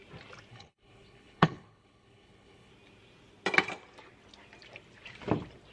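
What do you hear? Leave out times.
Diced carrots sizzling in a nonstick skillet while liquid is poured in and stirred. There are small clicks and scrapes of a spatula throughout, and a few sharp knocks against the pan.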